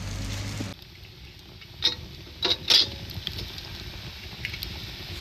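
Wood fire burning in a metal brazier, with a few sharp cracks and pops; the loudest comes about three seconds in. A steady low hum of outdoor background cuts off about a second in.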